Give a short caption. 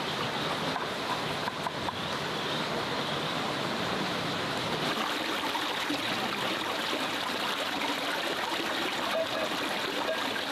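Homemade pork sausages sizzling in hot fat in a frying pan: a steady, dense hiss with light crackling throughout.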